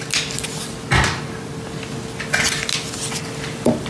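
A few light, sharp clicks and a soft knock, spread out over several seconds, from acrylic craft paint bottles and brushes being handled, over a faint steady hum.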